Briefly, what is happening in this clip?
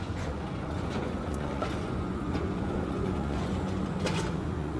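TTC CLRV streetcar passing on the curved loop track.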